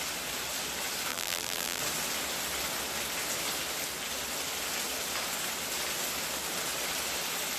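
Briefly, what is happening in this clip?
Steady rain falling, with a stream of runoff pouring off the roof edge and splashing onto the ground.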